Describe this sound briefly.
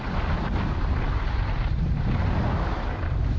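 Wind buffeting the microphone of a camera carried by a skier going downhill, a steady low rumble.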